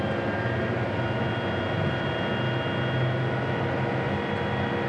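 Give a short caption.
Class 55 Deltic locomotive's Napier Deltic two-stroke opposed-piston diesel engines running steadily, heard from inside the driver's cab: a loud drone of several held tones that drift slightly in pitch.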